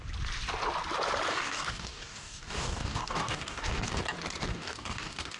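Water splashing and sloshing for a couple of seconds as a spider lift net is hauled out of the creek, then a run of sharp crackles and taps as the net and its catch of crucian carp land on dry brushwood.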